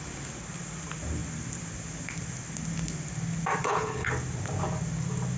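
Cumin seeds, bay leaf and dried red chillies frying in hot mustard oil in a metal kadhai, a soft sizzle over a low steady hum. About three and a half seconds in, a short loud clatter of a metal spoon against the pan.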